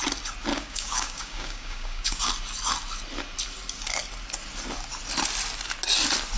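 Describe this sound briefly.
Crunching and chewing mouthfuls of crushed coloured ice.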